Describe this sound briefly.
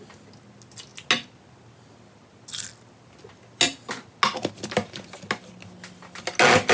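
A ladle clinks against a glass blender jar and the lid is clicked on, a few scattered knocks.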